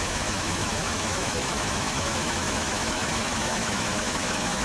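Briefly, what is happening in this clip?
Water from a large fountain's jets and cascade splashing into its basin.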